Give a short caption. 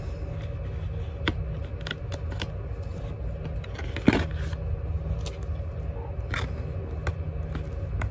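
Paper and card packaging inserts from an AirPods Pro box being handled and folded: scattered light crinkles, taps and rustles.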